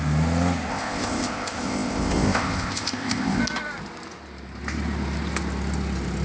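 Off-road 4x4's engine revving under load as it crawls up a rutted dirt trail, easing off in the middle with a few sharp crackles, then running steadily at low revs near the end.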